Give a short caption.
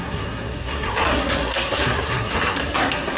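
An excavator's hydraulic demolition jaws tear and crush the steel bow plating of a ship being scrapped. Sharp, irregular cracks and screeches of rending metal come over the machine's steady low engine rumble.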